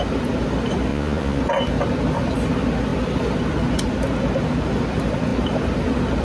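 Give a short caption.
A utensil stirring a thick flour-and-water sourdough starter in a glass mason jar, scraping and knocking against the glass.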